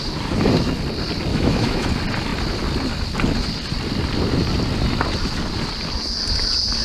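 Mountain bike, a 2019 Specialized Stumpjumper alloy 29, riding fast down a dirt trail: wind buffeting the microphone over the rumble of tyres on dirt, with a few short clattering clicks from the bike and a steady high whine.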